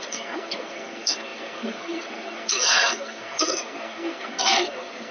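Metal slotted spatula clinking and scraping against a steel kadhai as potato fritters are turned in frying oil: a few short knocks, with the loudest scrapes about two and a half seconds in and near the end, over the faint sizzle of the oil on a low flame.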